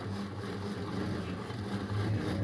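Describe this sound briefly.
Motor-driven cabbage chopper running with a steady hum, its spinning cutter disc shredding cabbage fed in by hand.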